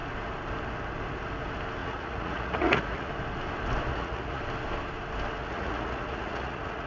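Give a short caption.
Car cruising at about 80 km/h on a wet road, heard from inside the cabin: steady engine and tyre noise with a faint held tone.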